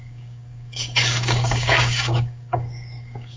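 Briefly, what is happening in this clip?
Paper worksheets being handled and turned over on a desk.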